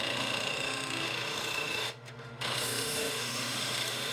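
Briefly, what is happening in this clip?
RBG 712 blade grinder's motor running with a steady hum.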